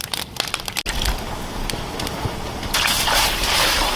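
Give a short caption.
Open wood fire crackling and popping under steel pans of boiling maple sap, a dense run of sharp snaps.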